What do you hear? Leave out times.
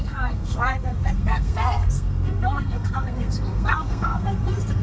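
Steady engine and road drone inside the cabin of a moving Hyundai.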